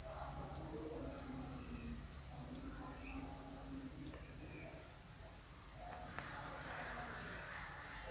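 Steady high-pitched chirring of crickets, unbroken throughout, with faint distant voices underneath.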